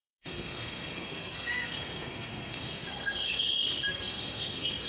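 Nature ambience of birds chirping and calling over a steady hiss, starting suddenly about half a second in, with the calls growing busier and louder in the second half.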